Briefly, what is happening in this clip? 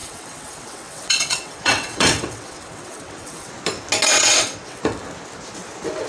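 Metal spatula, ceramic plate and nonstick frying pan clinking and knocking together as a fried bean cake is turned out of the pan onto the plate.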